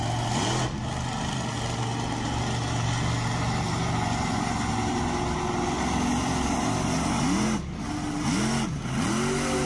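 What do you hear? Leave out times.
Monster truck engines run hard under a steady drone.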